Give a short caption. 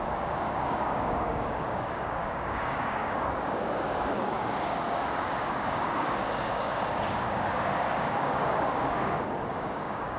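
Steady road traffic noise from heavy lorries and cars passing on a dual carriageway: a continuous rush of tyres on tarmac mixed with diesel truck engines, swelling and easing a little as vehicles go by.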